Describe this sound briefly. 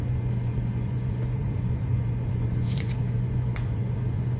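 Transfer paper being slowly peeled back from an adhesive stencil on a sneaker's toe box while an X-Acto knife tip holds the stencil down: a few faint crackles and ticks.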